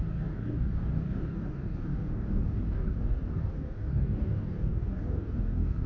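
A motor vehicle's engine running close by, a steady low rumble with a faint hum of engine tones, over city street noise.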